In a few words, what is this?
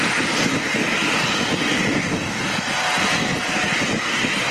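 jet engine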